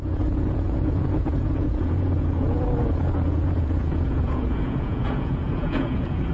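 Steady low rumble of a car driving on a wet highway, heard from inside the cabin: engine and tyre noise. Faint knocks near the end, where a skidding sedan hits the side of a lorry.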